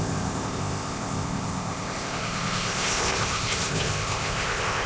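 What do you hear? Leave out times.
Car engine and road noise heard from inside a slowly moving car, a steady engine hum that changes pitch a few times.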